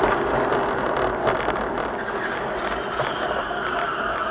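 Steady road and engine noise of a moving car, with some wind noise.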